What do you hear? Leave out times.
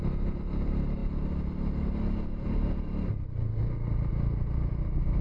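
Royal Enfield Hunter 350's single-cylinder engine running as the motorcycle is ridden at low speed.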